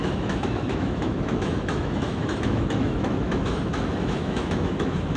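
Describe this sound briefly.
R142A New York subway train running at speed, its wheels clattering over the rail joints in a heavy rumble.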